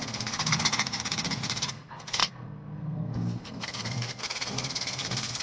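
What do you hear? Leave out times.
Sandpaper rubbed by hand in quick back-and-forth strokes over a plumb bob, a dry rasping scratch that stops briefly several times between runs of strokes.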